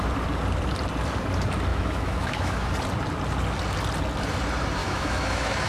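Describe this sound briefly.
Boat motor running steadily at idle, with wind rumble on the microphone.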